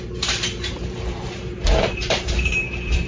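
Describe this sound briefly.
Scattered knocks and clicks of kitchen utensils and storage being handled as a wooden spoon is fetched, over a faint steady hum.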